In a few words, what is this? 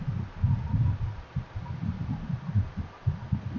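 thumping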